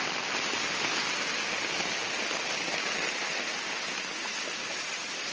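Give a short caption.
Very heavy rain pouring down and splashing on pavement and roofs in a steady, dense hiss, with a few brief low rumbles on the microphone.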